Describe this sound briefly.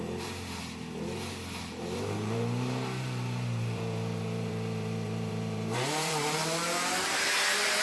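Rally car engine idling steadily at the stage start.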